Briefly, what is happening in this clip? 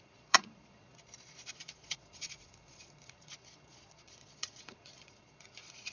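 Kitchen knife cutting an apple and cutting out its core on a wooden cutting board.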